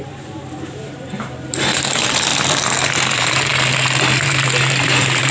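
Small DC motor of a homemade cardboard toy car switched on with a click about one and a half seconds in, then running steadily with a noisy rattle as the cardboard-finned wheels turn on the ground.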